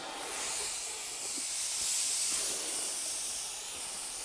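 Gas cutting torch's flame hissing steadily while held lit. Right at the start the louder cutting-oxygen jet shuts off, as the cut through the flywheel ring gear is complete.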